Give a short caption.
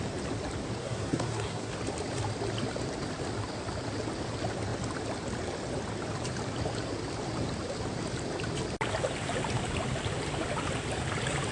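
A shallow forest stream running over rocks, a steady rush of water.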